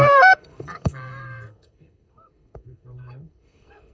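Canada goose honking: one loud honk at the very start, a sharp click about a second in, then a shorter, quieter honk and faint scattered honks.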